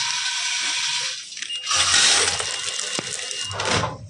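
Automatic fastener pouch packing machine running with a steady hum. About two seconds in, a louder rushing rattle lasts around two seconds as a dose of nails drops down its forming tube into the pouch, with a single click partway through.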